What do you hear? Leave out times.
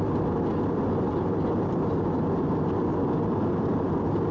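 Steady cabin noise of an airliner in flight, engine and airflow noise heard from a window seat, even and unchanging and heaviest in the low range.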